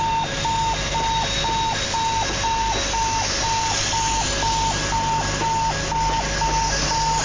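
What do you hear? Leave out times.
British Rail InterCity 125 (HST) with its Class 43 power car moving off.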